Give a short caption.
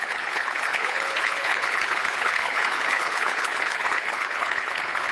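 Large concert audience applauding.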